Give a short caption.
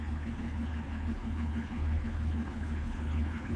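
Matheran toy train's narrow-gauge diesel locomotive running as it approaches slowly.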